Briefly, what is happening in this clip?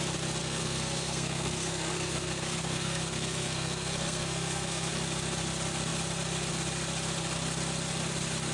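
Small single-cylinder gasoline engine running steadily, driving the pump of a mist-spraying machine, just after starting.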